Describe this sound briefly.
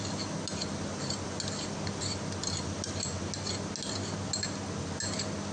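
A metal spoon clinking and scraping against a bowl and a metal cooking pot in quick irregular clicks as yogurt is spooned into a thick onion-tomato gravy and stirred in, with light sizzling underneath.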